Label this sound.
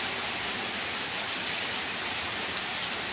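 rain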